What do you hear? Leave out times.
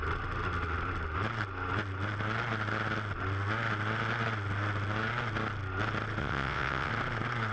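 Dirt bike engine heard close up from the rear fender, revving up and down continuously as the rider works the throttle.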